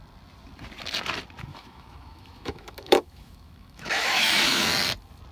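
Opening a portable compressor fridge freezer in its padded insulated bag: a soft rustle, two sharp clicks a few tenths of a second apart as the lid latches are released, then a loud rustle lasting about a second as the bagged lid is lifted.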